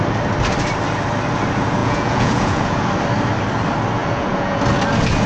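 Cabin noise of a Mercedes-Benz Sprinter minibus on the move: steady engine and road noise with interior rattles. A couple of rattling knocks stand out, the loudest about four and a half seconds in.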